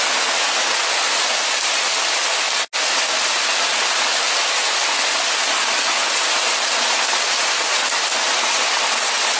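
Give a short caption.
Steady rain falling on fields and trees.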